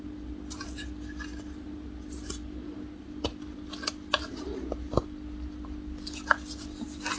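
Scattered faint clicks and light taps of a power-tool motor's plastic brush-holder end and metal field coil being handled and pressed together as the new field is fitted, over a faint steady hum.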